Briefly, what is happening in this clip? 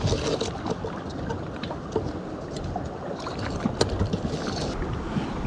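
Water lapping against shoreline rocks under a steady wind haze, with scattered small taps and scrapes as a hand feels about in a crack between concrete and an old timber post.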